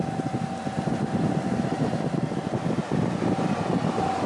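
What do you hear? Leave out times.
John Deere tractor engine running as it pulls a Lely 15-metre rotary tedder through grass, with a steady whine over the engine.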